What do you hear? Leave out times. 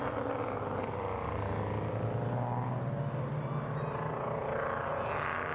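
Car engines running at track pace, their pitch rising and falling as the drivers accelerate and lift.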